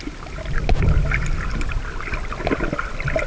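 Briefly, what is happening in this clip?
Underwater ambience picked up by a camera below the surface: a steady crackling hiss.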